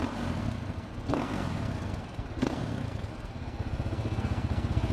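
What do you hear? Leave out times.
KTM 530 EXC single-cylinder four-stroke engine with an aftermarket Akrapovic exhaust, running and revved in a concrete underground garage.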